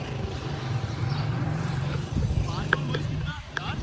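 Distant voices of people over a steady low rumble, with a few short high chirps near the end.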